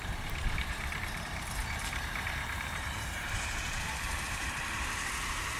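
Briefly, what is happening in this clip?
Combine harvester and tractor engines running at a distance during wheat harvesting: a steady machinery drone with a held whine, over an uneven low rumble.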